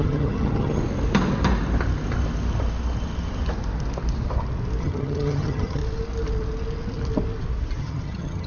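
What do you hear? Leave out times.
Wind rumble on the microphone and road noise from an e-bike being ridden.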